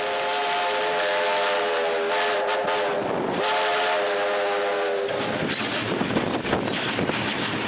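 Steam whistle of NSWGR 32 class locomotive 3237 blowing two blasts: a long one that stops about two and a half seconds in and, after a short gap, a second of about two seconds. It sounds over the steady running and rail noise of the moving train, which carries on after the whistle stops.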